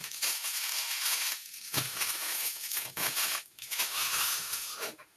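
Plastic trading-card pack wrappers and packaging crinkling and crumpling as they are handled, in uneven rustling stretches broken by short pauses.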